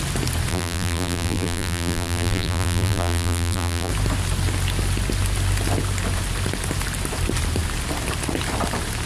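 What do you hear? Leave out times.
Steady rain falling on a wet surface.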